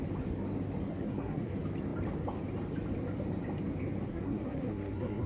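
Steady aquarium water noise: water trickling and bubbling from the tank's filter, with faint scattered drips and ticks.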